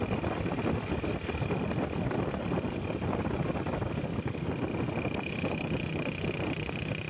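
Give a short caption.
Heavy MAN trucks driving past, a steady loud run of diesel engine and tyre noise.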